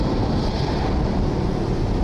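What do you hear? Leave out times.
Jet engines of a Boeing 737 airliner running loudly as it rolls along the runway.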